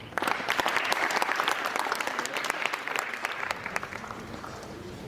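Audience applauding, breaking out about half a second in and dying away around four seconds in.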